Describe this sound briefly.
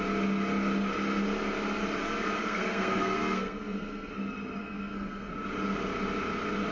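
Race car's engine heard from inside the cockpit, running hard down the straights.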